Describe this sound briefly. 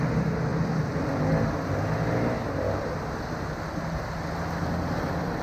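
Seaside ambience: small waves washing against the rocks at the foot of a sea wall, with road traffic passing and wind buffeting the microphone.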